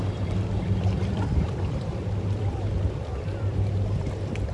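A steady low drone with an even hiss of wind and water over it.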